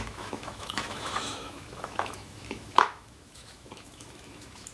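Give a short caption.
A man biting and chewing fried chicken popcorn and fries, with irregular crunches and wet chewing sounds.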